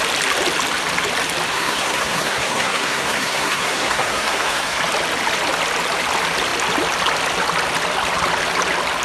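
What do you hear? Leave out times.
Small stream flowing over a low stone weir and rocks.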